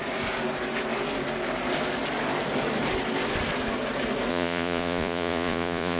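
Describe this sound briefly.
A pack of NASCAR Xfinity Series stock cars racing past, many V8 engines running at once, with their notes sliding in pitch as cars go by.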